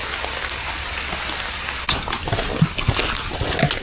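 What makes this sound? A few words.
footsteps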